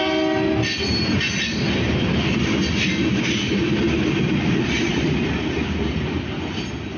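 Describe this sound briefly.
EMD diesel freight locomotive's air horn sounding at a grade crossing: two short blasts.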